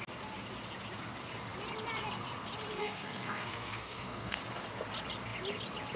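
Insects trilling in a high, steady band that breaks off briefly every so often, with faint short calls underneath.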